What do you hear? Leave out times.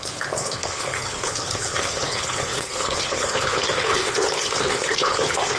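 Paneer cubes deep-frying in hot oil in a kadai.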